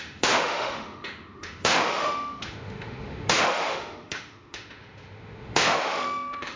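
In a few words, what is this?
pistol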